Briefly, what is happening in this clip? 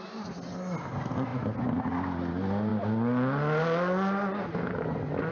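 Rally car engines at full throttle, revving up through the gears in repeated rising sweeps, with some tyre squeal as the cars slide.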